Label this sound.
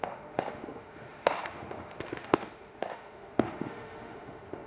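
fireworks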